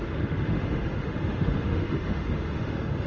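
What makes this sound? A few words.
motorcycle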